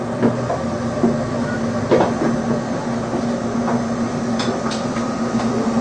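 The lifeboat's diesel engines ticking over, a steady hum heard inside the cabin, with a few light knocks.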